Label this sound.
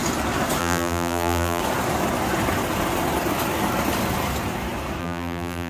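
model train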